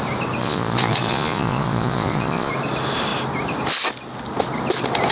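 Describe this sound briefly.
Outdoor background of faint, repeated bird chirps over a low steady hum.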